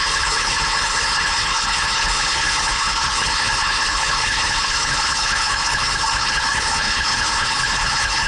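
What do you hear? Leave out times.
Harbor Freight Predator 670cc V-twin engine on its first start, running steadily with a constant mechanical whine over its pulsing beat.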